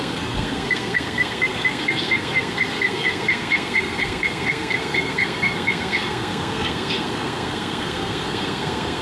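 A bird calling: a run of about twenty short notes on one pitch, about four a second, growing louder and then fading, over a steady low background rumble.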